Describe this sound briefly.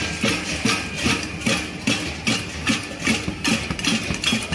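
Many people in a marching crowd banging pots and pans, a dense clatter of metal strikes with a ringing metallic edge.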